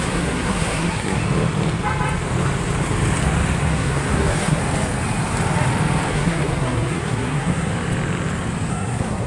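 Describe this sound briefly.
Road traffic: cars and motorcycles running and passing close by under a steady low rumble, with people talking in the background.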